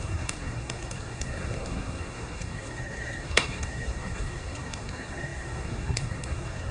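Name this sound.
campfire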